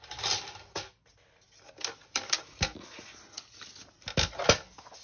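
Paper sheets rustling and sliding on a cutting mat, then a run of sharp clicks and knocks as a sliding paper trimmer is set down and handled, the loudest two knocks coming close together near the end.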